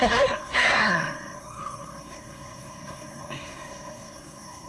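A woman laughs briefly at the start. Then a steady, quiet, high chirring of crickets carries on as evening ambience in a film soundtrack.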